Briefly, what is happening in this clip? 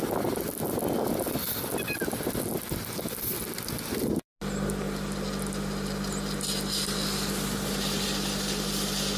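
Light rain pattering on wet ground and a muddy pool, in several short segments split by abrupt cuts, with a steady low hum underneath.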